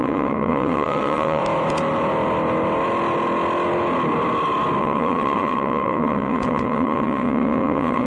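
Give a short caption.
Vintage dirt-track race car's engine heard from inside the cockpit at racing speed.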